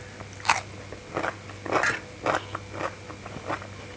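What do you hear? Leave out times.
Close-up eating sounds of a person chewing mouthfuls of rice and shahi paneer eaten by hand.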